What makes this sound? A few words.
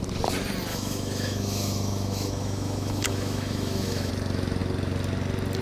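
motor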